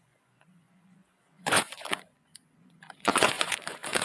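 Large hard-plastic toy car being handled and turned over: two bursts of crackling and clattering, a short one about two seconds in and a longer one near the end.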